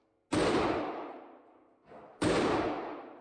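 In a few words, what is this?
pistol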